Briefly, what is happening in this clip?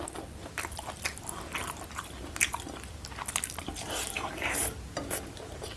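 A person eating close to the microphone: chewing a mouthful of food with many short, sharp crunches and wet mouth clicks.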